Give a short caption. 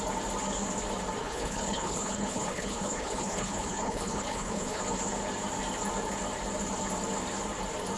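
Aquarium water running and splashing steadily without a break, with a steady low hum underneath.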